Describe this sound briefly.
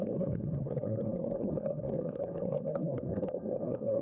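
Muffled underwater sound of air streaming and bubbling out of surface-fed diving helmets: a steady, loud rushing and bubbling with a constant hum and scattered small crackles.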